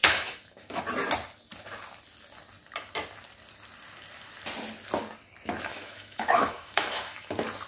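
Steel spoon stirring and scraping chicken pieces in thick masala gravy in an aluminium kadai, in irregular strokes, over a light sizzle from the hot pan.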